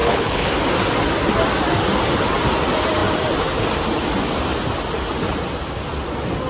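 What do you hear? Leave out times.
Steady wash of splashing water in a swimming pool, with faint distant voices.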